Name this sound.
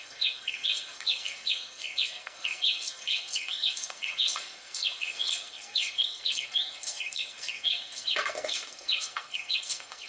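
birds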